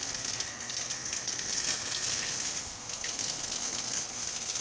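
Shower spray running steadily, water pattering on a person and the stall floor as a continuous hiss with small splashes. A faint steady high tone sounds under it and stops about two and a half seconds in.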